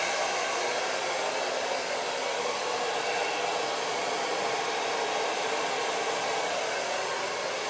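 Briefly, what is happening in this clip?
Large handheld hair dryer switched on and running steadily, blowing wet acrylic paint across a canvas in a Dutch pour to spread it into petals.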